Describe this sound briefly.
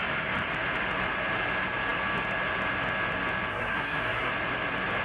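Loud, steady hiss with an electrical hum of several steady tones running through it, unchanging throughout.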